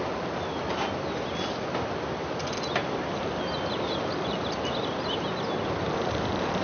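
Countryside ambience: a steady soft background hiss with small birds chirping now and then, the chirps coming in a quick cluster about four to five seconds in, and a few faint clicks.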